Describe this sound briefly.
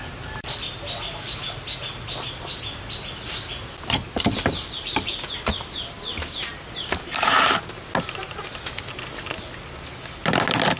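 Cleaver working fish on a wooden chopping block.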